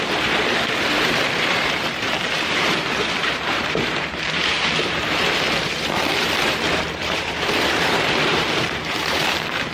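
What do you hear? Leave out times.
Honeycomb kraft paper wrap and black crinkle-cut paper shred rustling and crackling as they are pulled out of a cardboard shipping box by hand.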